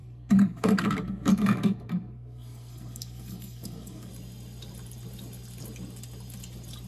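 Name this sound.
faucet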